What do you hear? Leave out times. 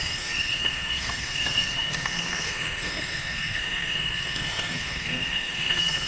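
Tropical forest insects buzzing in a steady high chorus.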